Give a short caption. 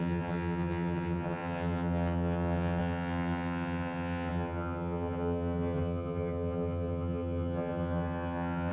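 Yamaha FZ150i (Vixion) 150cc single-cylinder four-stroke engine running through a loud aftermarket GP-style exhaust while riding. The exhaust note climbs and drops repeatedly as the rider accelerates and eases off through the gears.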